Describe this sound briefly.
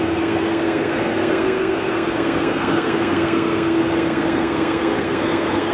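Fire tanker truck engines running with a steady droning hum, over the steady rush of water pouring from a rear dump chute into a portable drop tank.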